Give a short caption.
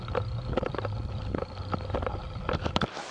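Handling noise from a handheld camcorder carried at arm's length: a low rubbing rumble full of irregular clicks and knocks.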